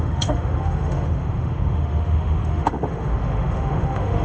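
Steady low rumble of outdoor background noise, with two sharp clinks of tableware, one about half a second in and a louder one about two and a half seconds in: wooden chopsticks knocking on a ceramic plate.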